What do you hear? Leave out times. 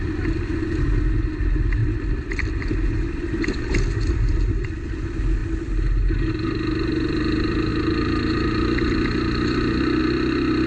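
Motorcycle engine running under way, heard from the rider's seat, with a rumble of road and wind underneath.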